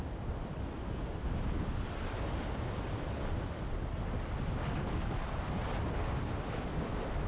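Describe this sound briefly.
Ocean surf washing and breaking over an inlet's shoals, with wind buffeting the microphone in a steady low rumble.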